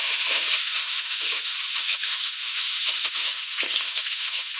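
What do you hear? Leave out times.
Marinated fish pieces frying in mustard oil in a pan: a steady sizzle, with a few light knocks.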